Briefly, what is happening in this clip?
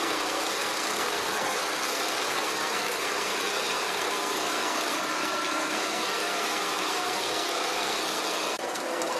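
Small engine of a ride-on crop-spraying machine running steadily and loudly close by as the machine is driven, with a dense mechanical clatter.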